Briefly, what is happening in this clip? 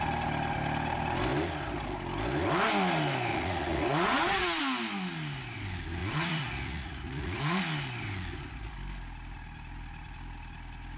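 Yamaha R1's 998 cc inline-four engine, a 2002 model with 77,000 km, ticking over at a steady idle.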